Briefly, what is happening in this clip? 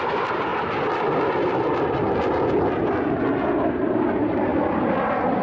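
KAI T-50 Golden Eagle's single turbofan engine at display power as the jet flies past and pulls up, a loud, steady jet noise with a slowly shifting, phasing tone.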